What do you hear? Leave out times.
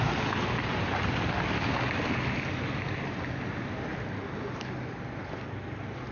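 Street traffic: passing car engines over a steady street hum.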